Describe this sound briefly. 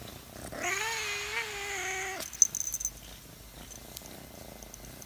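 Domestic cat purring steadily while being petted.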